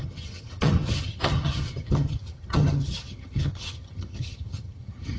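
Soft knocks and scuffs of a wooden inlay patch being pressed by hand into its routed recess, about five faint thumps in the first four seconds, then little.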